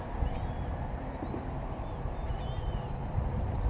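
Wind buffeting the microphone in a steady low rumble, with a few faint high chirps about half a second in and again two to three seconds in.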